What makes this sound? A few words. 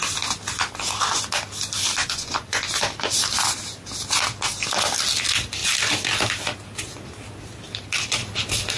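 paper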